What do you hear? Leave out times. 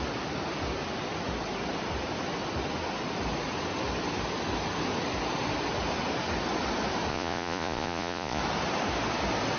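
The Aare river rushing through its narrow rock gorge.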